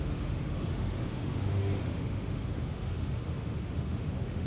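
Steady rushing background noise with a low rumble and no distinct events, like outdoor traffic or wind on the microphone.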